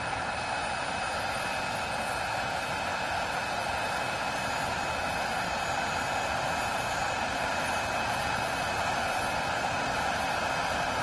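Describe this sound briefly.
English Electric Lightning's Rolls-Royce Avon turbojets running steadily on the ground: a constant jet roar with a high, steady whine, growing slightly louder in the later part.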